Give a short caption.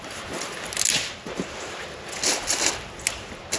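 Camp gear being handled while a cooking spot is set up: scattered sharp clicks, light knocks and short rustling scrapes.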